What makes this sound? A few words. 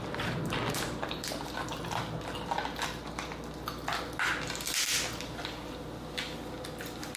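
crab shell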